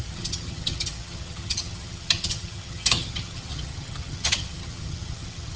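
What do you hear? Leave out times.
Ratchet of an inch-pound torque wrench clicking as the small bolts of a trolling motor's lower-unit cap are run down to 30 inch-pounds. The clicks are irregular.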